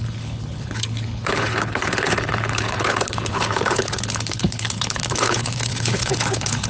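Freshly landed skipjack tuna thrashing on a concrete pier, its tail beating the ground in a rapid, rattling patter that starts about one and a half seconds in.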